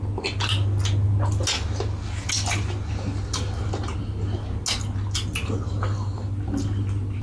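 Eating by hand: scattered short wet clicks and smacks of chewing, and of fingers squishing starch and fish in pepper soup, over a steady low hum.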